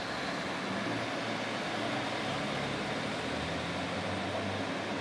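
Class 150 Sprinter diesel multiple unit rolling slowly into the platform. Its underfloor Cummins diesel engines run steadily under a rush of wheel noise, with a thin high whine above.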